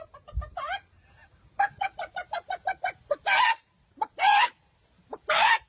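A woman imitating a chicken with her voice: a few short chirps, then a quick run of short clucks at about six a second, then three longer, louder cries about a second apart.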